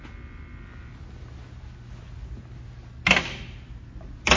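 Two loud, sharp bangs a bit over a second apart, near the end, each with a brief ringing tail, after a faint steady electrical hum in the first second.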